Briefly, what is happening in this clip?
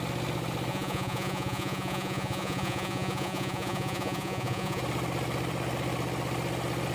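Band sawmill running steadily as its blade saws along a log: a constant low machine drone that holds unchanged throughout.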